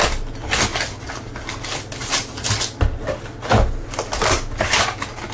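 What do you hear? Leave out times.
Plastic shrink wrap crinkling and tearing as a sealed trading-card box is unwrapped and its packs are handled.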